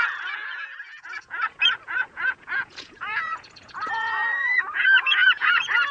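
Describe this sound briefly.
A flock of birds calling at once, many short goose-like calls overlapping in a dense chorus.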